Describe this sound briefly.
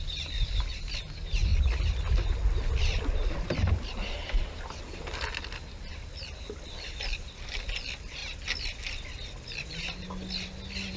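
A flock of birds chattering with many short, quick chirps.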